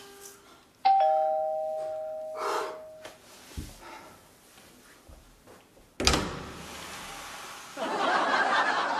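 Two-tone ding-dong doorbell chime about half a second in: a higher note, then a lower one, each ringing out for about two seconds. About five and a half seconds in comes a sharp knock, and near the end a louder, rough noise takes over.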